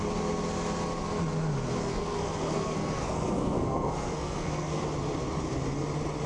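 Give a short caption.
Two-stroke snowmobile engine running at speed under a loud rush of wind and track noise.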